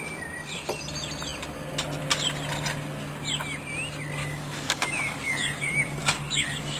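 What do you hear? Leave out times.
Small birds chirping, with many short high calls scattered throughout, over a steady low hum and a few faint clicks.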